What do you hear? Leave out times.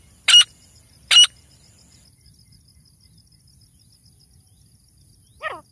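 Grey francolin (teetar) calling.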